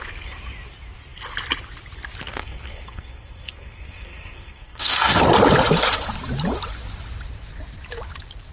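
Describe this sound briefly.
Shallow pond water splashing and sloshing as a woven bamboo fish basket is plunged in while wading.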